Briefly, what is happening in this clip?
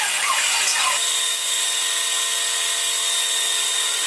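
Small metal lathe running, its tool cutting a short rod held in the spinning chuck.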